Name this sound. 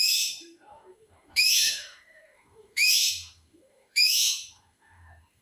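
lovebird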